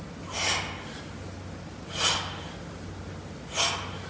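A man's short, forceful exhalations, three in four seconds, one with each squat rep as he works out, over a steady low hum.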